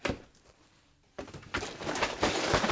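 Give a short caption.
A cardboard LEGO set box being opened: two sharp clicks as the flap is worked loose.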